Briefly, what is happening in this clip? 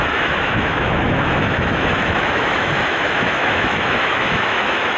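Steady wind noise on the microphone over sea waves washing against a rocky shore.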